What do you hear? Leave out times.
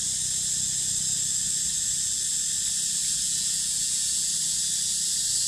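Insects buzzing at a steady high pitch.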